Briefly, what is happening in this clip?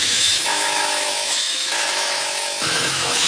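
An angle grinder with a thin cut-off disc cuts through the rusty steel shell of a catalytic converter, its pitch wandering as the disc is loaded.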